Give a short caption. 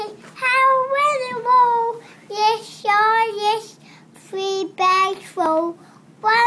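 A toddler singing a tune in a high child's voice, in short phrases of held notes with brief breaths between them.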